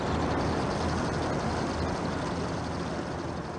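Recon Scout XT throwable reconnaissance robot driving over asphalt: a steady whir of its small drive motors and its wheels rolling on the gritty surface, easing off slightly near the end as it moves away.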